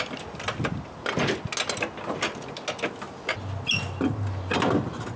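Metal clicks and clinks from a wrench and wheel bolts while a car's steel wheel is unbolted and pulled off its hub, with a ringing metallic clink about four seconds in and a louder scuff near the end.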